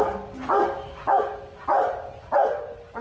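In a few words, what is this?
dog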